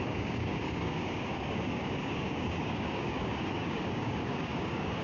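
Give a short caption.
Ocean surf breaking and washing onto a rocky shore, a steady unbroken wash, with wind over it.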